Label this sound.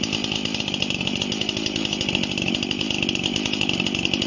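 chainsaw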